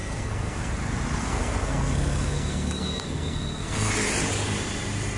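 Road traffic: cars and motor scooters passing with their engines running, and a scooter passing close about three and a half seconds in.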